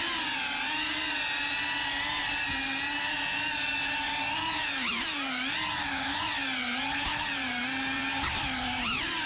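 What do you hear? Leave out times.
FPV quadcopter's brushless motors and propellers running with a steady whine, the pitch dipping and swooping back up several times as the throttle is worked.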